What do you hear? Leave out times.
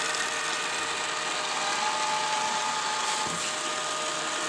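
Beko RS 2121 robot vacuum cleaner running: a steady whirr from its suction motor and brushes.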